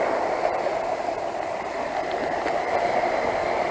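Steady, even rushing background noise with no distinct events: outdoor ambience by the sea.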